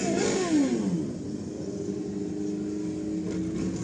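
Motorcycles riding past one after another. One passes close in the first second, its engine note dropping in pitch as it goes by. Then the next approaches with a steadier engine note.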